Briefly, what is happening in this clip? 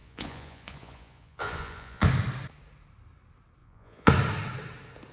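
Basketball bouncing on a hardwood gym floor: about half a dozen separate impacts, each echoing through the hall.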